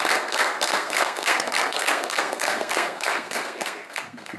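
Small audience applauding, dense uneven hand-clapping that fades away over the last second or so.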